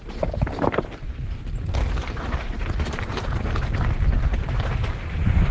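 Wind buffeting the microphone over a low rumble while riding a trail, getting louder about two seconds in, with a few short clattering knocks near the start.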